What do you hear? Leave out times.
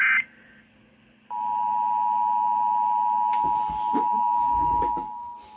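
Emergency Alert System tones on a radio broadcast: three short bursts of screeching SAME data header.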